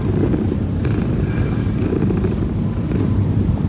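Domestic cat purring steadily, the purr swelling and easing about once a second with its breathing.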